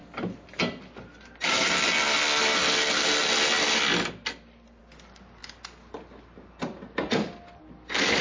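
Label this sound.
cordless ratchet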